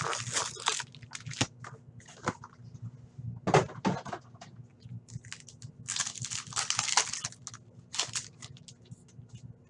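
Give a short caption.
Crinkling and tearing of plastic wrap and foil card packs as a sealed hobby box of hockey cards is opened by hand, in irregular bursts, with a faint steady hum underneath.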